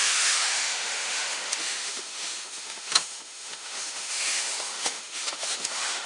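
Rustling and bumping of someone climbing into a car's driver's seat, with clothing and handling noise and a sharp click about halfway through.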